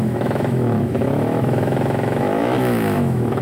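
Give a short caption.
Two-stroke Yamaha underbone race motorcycle engine revved hard while the bike stands still on a paddock stand.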